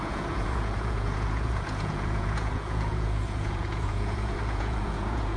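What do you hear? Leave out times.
Mini excavator's diesel engine running steadily while the machine tracks across a driveway carrying a load in its bucket.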